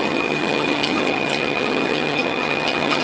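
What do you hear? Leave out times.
Carrot harvester running, its web conveyors and elevator carrying carrots and soil: a steady mechanical rattle with a constant high whine and a few sharp knocks.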